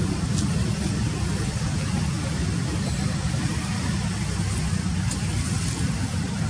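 A steady low rumble with a faint hiss above it.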